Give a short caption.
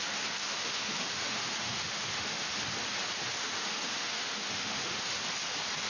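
Steady rain falling, an even hiss without any pitch.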